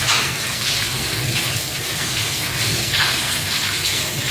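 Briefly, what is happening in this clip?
Steady rain falling.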